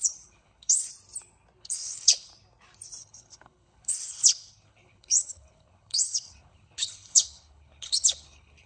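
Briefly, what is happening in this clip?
Newborn baby monkey screaming in distress.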